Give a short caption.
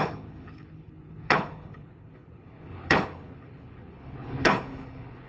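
Sledgehammer striking a steel drift held against a Mitsubishi Fuso truck's rear wheel hub to drive in the new rear wheel bearing.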